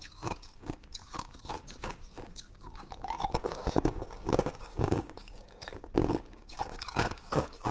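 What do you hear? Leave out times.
Clear ice cubes being bitten and chewed, a continuous dense crunching and crackling of ice breaking between the teeth.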